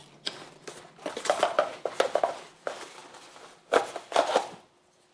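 A small gift box being opened and a watch lifted out of it: a run of light clicks and rustles from handling the box and watch, with a couple of louder clicks about four seconds in.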